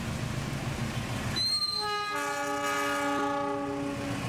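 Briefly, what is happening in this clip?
Passenger train passing at speed: the diesel locomotive rumbles as it approaches.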